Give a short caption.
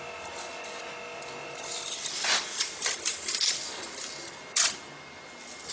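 Kitchen knife slicing an onion: irregular sharp taps and clicks in small clusters.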